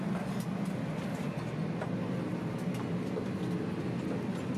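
Steady hum of an Airbus A320 cabin on the ground during boarding, the ventilation air running, with a few faint clicks and knocks.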